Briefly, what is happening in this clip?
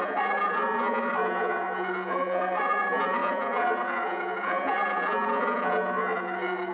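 Change ringing on a ring of eight church bells with a 13 cwt tenor in F#, heard from inside the bell tower: a continuous, evenly paced run of overlapping bell strokes.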